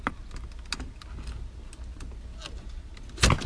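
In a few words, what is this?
dashboard trim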